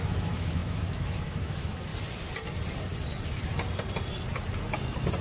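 Masala omelette sizzling in oil on a flat iron griddle, with a metal spatula scraping and tapping on the griddle as it works under the omelette to flip it. A steady low rumble runs underneath.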